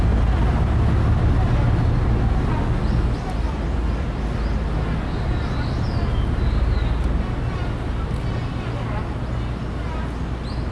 野銀部落, Ponso no Tao - Traditional Aboriginal tribe
In the side of the road, Traditional Aboriginal tribe, Traffic Sound
Zoom H2n MS +XY